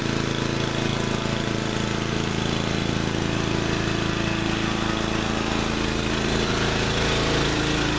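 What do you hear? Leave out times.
1993 Murray riding mower's engine running steadily as the mower is driven.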